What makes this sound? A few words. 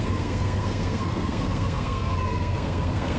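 freight train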